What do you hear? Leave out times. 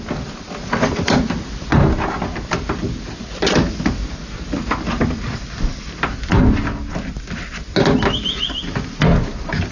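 Plastic clips of a Toyota LandCruiser 78 Series Troop Carrier door card popping and the panel knocking against the steel door as it is pried off with a plastic trim removal tool.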